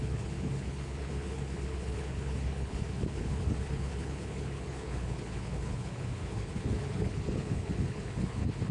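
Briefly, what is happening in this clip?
Low, steady rumble of engines.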